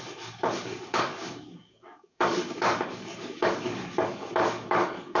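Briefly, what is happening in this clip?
Chalk writing on a blackboard: about a dozen short scratching strokes as a word is written.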